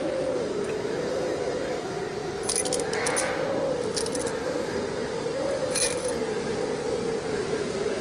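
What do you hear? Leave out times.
Scattered small clicks and light rattles, as of hands handling a small object, over a steady, slowly wavering hum.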